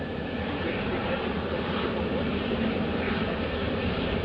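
Business jet's turbofan engines making a steady, loud rushing roar as the jet rolls down the runway, growing slightly louder toward the end.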